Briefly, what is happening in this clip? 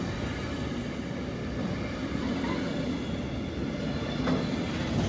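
Intermodal freight train's container wagons rolling past: a steady rumble of wheels on the rails, with clicks as wheels cross rail joints and a faint thin wheel squeal now and then.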